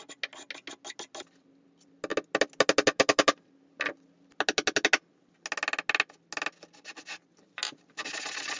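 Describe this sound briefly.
A hand file rasping in quick strokes across the wooden body of a homemade router plane, in several bursts.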